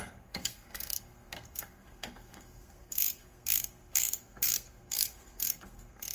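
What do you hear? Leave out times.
Ratcheting torque wrench clicking as it tightens a hydraulic check valve into the pump body. A few scattered clicks come first.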